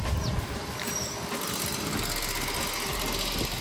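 Street traffic noise, with an uneven low rumble running under it.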